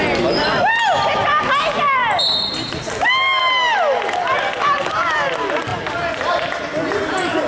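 Gymnasium sounds of a youth basketball game: spectators yelling and cheering in high-pitched shouts, loudest about three seconds in, over a basketball bouncing on the hardwood court. A short referee's whistle blast sounds about two seconds in.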